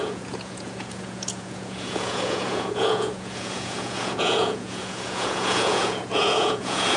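Short, soft puffs of breath blown by mouth onto wet acrylic pour paint, about six in a row, spreading the paint to enlarge the cells and blend them into the background.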